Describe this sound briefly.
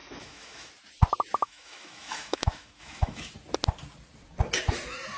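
A dog gives three loud barks in quick succession. After them come the rustle of a plastic bag and scattered light knocks on a hard floor.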